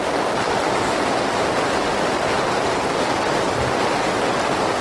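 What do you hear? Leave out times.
Steady rain sound, an even rush that never breaks or changes.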